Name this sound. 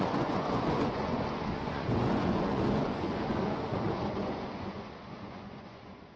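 thunder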